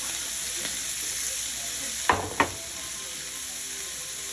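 Sliced turkey sausage sizzling steadily in a hot stainless steel frying pan. About two seconds in come two sharp knocks, a third of a second apart.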